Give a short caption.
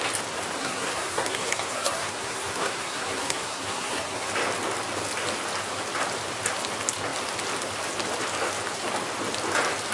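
Steady rain patter: an even hiss with many small drops ticking throughout.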